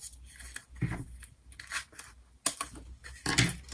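Foam adhesive strip being handled and peeled from its clear plastic liner: a run of short rustling, tearing strokes with a sharp click a little under three seconds in.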